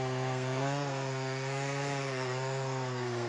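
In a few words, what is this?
chainsaw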